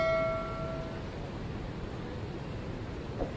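A single metallic strike ringing out like a bell, its several tones fading over about a second and a half, over a steady background hiss of noise.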